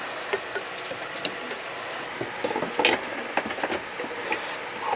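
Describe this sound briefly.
Light metal ticks and clicks of a hand deburring tool working the freshly cut end of a copper refrigerant line.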